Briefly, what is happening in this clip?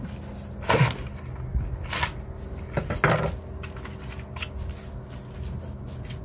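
Chef's knife chopping a thick Korean green onion (daepa) into large pieces on a wooden cutting board.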